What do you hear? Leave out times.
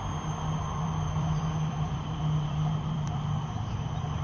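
Steady low rumble of distant road traffic, with faint steady high-pitched tones above it.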